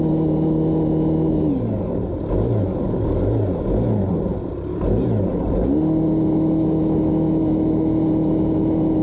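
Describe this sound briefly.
STIHL power sweep attachment on a small engine powerhead, running its rotating brush through lawn grass to lift wood chips left by stump grinding.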